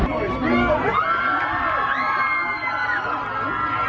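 A crowd of fans screaming and cheering, many high voices overlapping in long held shrieks.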